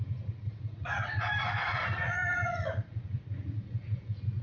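A rooster crowing once, a call of about two seconds that drops in pitch at its end, over a steady low hum.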